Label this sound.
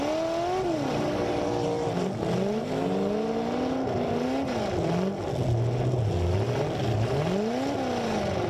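car engine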